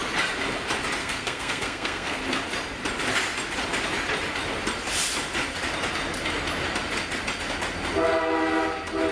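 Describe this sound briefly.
Freight train wagons rolling past.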